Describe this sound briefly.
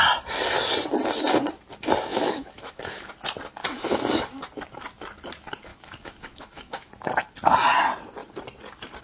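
Close-up mouth sounds of eating oysters in chili-garlic sauce: wet chewing and many small smacking clicks.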